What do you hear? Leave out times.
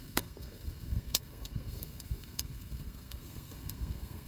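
Wood fire crackling.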